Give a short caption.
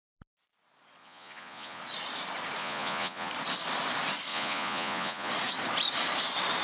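Forest ambience: many birds chirping in short, rapid high notes over a steady background hiss.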